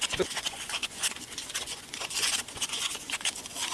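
Short, light scraping strokes of a small hand file on the edges of small model-kit parts, filing off the nubs left from cutting them out of the sprue. A single sharp knock about half a second in.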